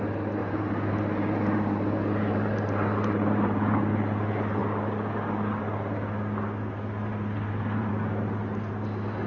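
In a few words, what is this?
helicopter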